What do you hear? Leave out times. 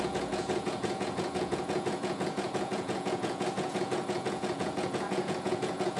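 CNY E900 computerised embroidery machine stitching a design: its needle running at a steady, fast rate with the motor humming evenly.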